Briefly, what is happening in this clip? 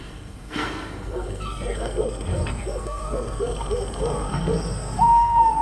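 Owl hooting: a quick run of short hoots.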